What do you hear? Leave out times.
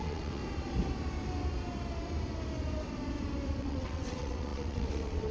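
Seibu 6000 series train's Hitachi GTO-VVVF inverter and traction motors whining under running rumble.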